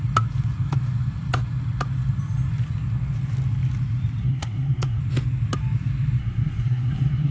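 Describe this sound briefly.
Large knife or cleaver cutting and chopping through green leaves, a dozen or so sharp, irregular chops and snicks, over a steady low hum.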